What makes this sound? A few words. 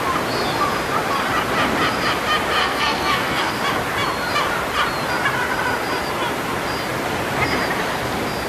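bird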